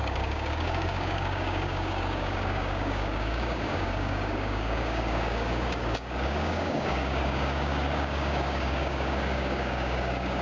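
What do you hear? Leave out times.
Off-road 4x4 engine revving up and down again and again.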